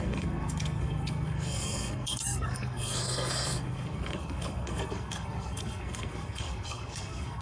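Person eating instant noodles with chopsticks: a short hissing slurp of noodles about two and a half seconds in, with light clicks and chewing noises around it, over a low steady hum.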